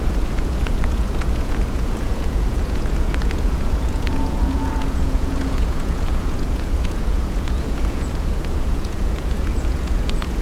quiet winter forest ambience, crows